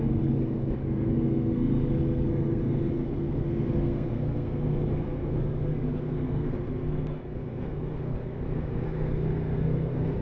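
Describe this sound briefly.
Aprilia Tuono V4's V4 engine through an SC Project SC1-R slip-on exhaust, running at fairly steady revs with only gentle rises and falls in pitch as the motorcycle cruises. Heavy wind rumble buffets the microphone throughout.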